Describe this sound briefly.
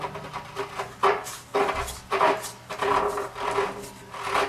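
Gloved hand scraping and rubbing crud out of an electric water heater's element opening.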